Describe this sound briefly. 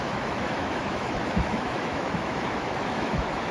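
Whitewater rapids rushing.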